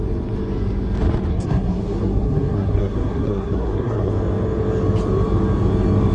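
Steady electrical hum of shop refrigeration (chest freezer and open chilled display cabinets), with a few faint clicks.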